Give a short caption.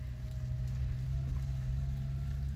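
A car driving along wet streets, heard from inside the cabin. A steady low engine drone runs throughout, its pitch drifting slowly up and down with the speed, under road and tyre noise.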